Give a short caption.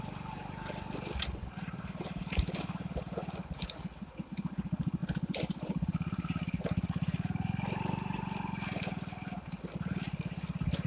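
Motorcycle engine running at low road speed, with scattered knocks and rattles as the bike rides over a rutted dirt track.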